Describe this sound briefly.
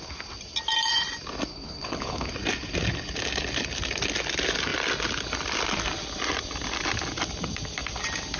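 Plastic packaging crinkling as an instant noodle packet is handled and torn open.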